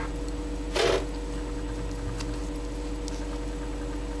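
Steady electrical hum in a small room, with one short burst of noise about a second in.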